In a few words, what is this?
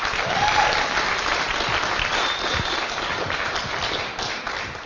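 applause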